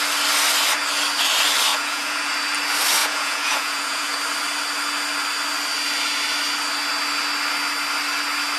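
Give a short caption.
Hot air rework gun blowing a steady hiss of air, with a faint high whistle, while heating MOSFETs on a circuit board.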